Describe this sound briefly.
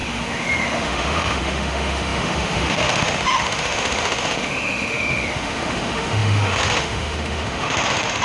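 Single-cylinder stationary diesel engine driving a kora-kora swing-boat ride.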